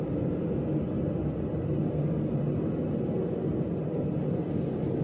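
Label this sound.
hammer and anvil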